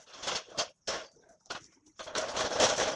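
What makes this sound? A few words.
high-jump stand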